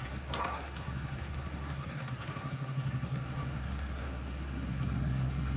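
A steady low mechanical hum with a fast throb, a little louder from about five seconds in, with a few faint clicks over it.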